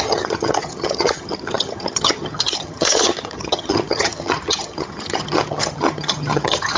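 Close-miked chewing of sheep blood sausage, a rapid irregular run of mouth clicks and bites.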